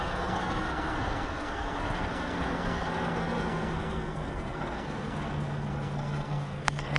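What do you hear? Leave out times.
Wind rushing over the helmet microphone and road noise while riding a Talaria Sting R electric dirt bike in traffic.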